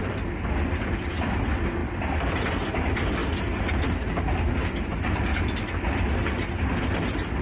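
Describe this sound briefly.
Diesel engine of a moving ZCU-20 diesel-electric locomotive running steadily with a low rumble, heard from inside the cab, with a few knocks from the running gear on the track.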